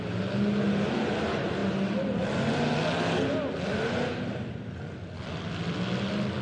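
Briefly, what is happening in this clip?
Demolition derby car engines revving up and down hard as the cars maneuver and hit each other.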